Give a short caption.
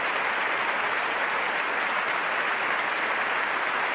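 A large concert audience applauding steadily, greeting the soloist and orchestra before the piece.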